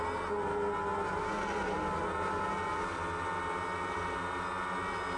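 Quadcopter drone's electric motors and propellers whining in flight, heard from a camera mounted on the drone. Several steady tones waver slightly in pitch as the motors adjust, over a low rumble.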